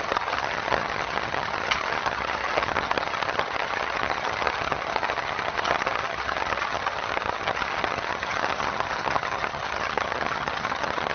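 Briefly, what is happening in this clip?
Heavy rain falling steadily on an umbrella: a dense, even hiss of drops with fine ticks of individual drops.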